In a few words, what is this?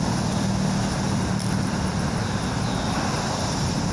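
road traffic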